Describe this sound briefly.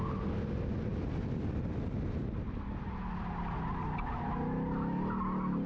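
Ford Mustang driven hard through an autocross course, heard from inside the cabin: the engine revs up under acceleration and falls back again and again, and the tires squeal through the corners several times.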